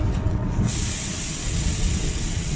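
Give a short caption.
Irisbus Cristalis ETB 18 trolleybus heard from inside, running with a steady low rumble.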